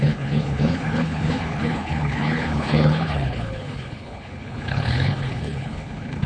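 Off-road jeep's engine revving hard, the pitch rising and falling again and again as the driver works the throttle climbing a dirt track. The engine eases off briefly past the middle, then revs up again.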